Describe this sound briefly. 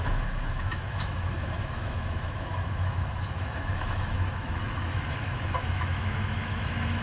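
Super saloon race car's engine idling with a steady low rumble.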